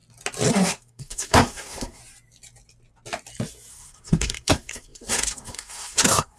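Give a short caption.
Sealed cardboard trading-card hobby boxes being handled on a table: irregular rustling and scraping, with a few sharp knocks and clicks as boxes are set down.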